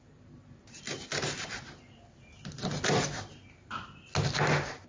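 Kitchen knife cutting through fresh green beans onto a wooden cutting board: a few separate cuts and taps, the sharpest about three seconds and four and a half seconds in.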